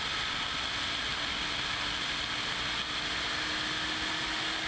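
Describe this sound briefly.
Open-cockpit sports racer's engine at racing speed, heard from an onboard camera.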